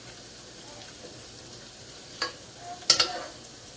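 Bread slices frying in ghee in a wok, a faint steady sizzle, with a spatula knocking and scraping against the pan three times in the second half as the pieces are turned.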